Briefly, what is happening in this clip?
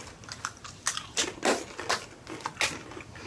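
Crinkly plastic snack-chip bags being handled.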